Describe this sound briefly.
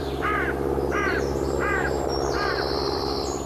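Recorded birdsong, short chirps and falling calls, played in place of the muted live house sound, broken by three brief drop-outs to silence.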